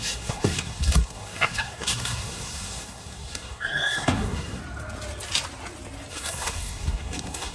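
Short high-pitched animal squeaks: a quick run of rising chirps, then one held squeal, over a few dull thumps and low background noise.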